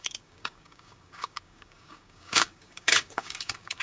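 Scattered sharp clicks and snips from scissors cutting tape and a plastic toy capsule being handled, the loudest a little over halfway through and again about three seconds in.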